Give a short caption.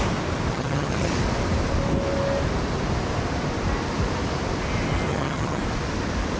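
Rough sea surf washing and breaking over shore rocks in a continuous rush, swelling louder a few times as bigger waves come in.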